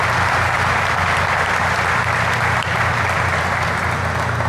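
Audience applauding, the clapping dying away gradually toward the end.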